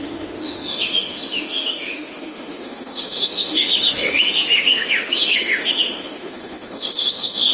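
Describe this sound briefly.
Birds singing: overlapping quick chirps and fast trills, with runs of notes that fall in pitch, broken by a few short lulls.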